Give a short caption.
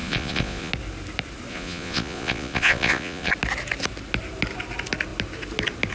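A stylus tapping and sliding on a tablet screen while writing by hand.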